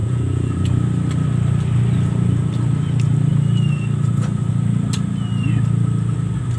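A steady low motor drone, like an engine running nearby, with scattered sharp clicks and a few short high chirps.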